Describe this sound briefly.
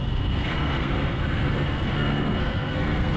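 Yamaha RX 135 motorcycle's two-stroke single-cylinder engine running while the bike is ridden along, its note swelling and easing with the throttle.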